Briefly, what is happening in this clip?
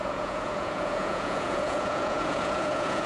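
Mixed freight train of tank wagons and covered wagons passing on rails.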